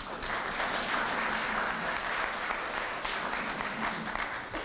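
Small indoor audience applauding: a dense patter of many hands clapping that starts suddenly and dies away near the end.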